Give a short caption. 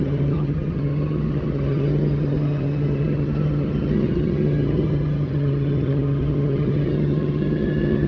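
New Holland T6.180 tractor's diesel engine running steadily while towing a loaded slurry tanker on the road, heard from inside the cab. Its pitch wavers slightly up and down with the throttle.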